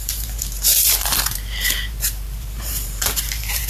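Paper and cardstock rustling as a handmade card is picked up and handled, with a short, louder rustle about a second in and a few light taps after.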